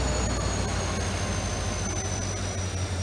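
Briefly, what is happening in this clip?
WDP4D diesel locomotive hauling a passenger train past.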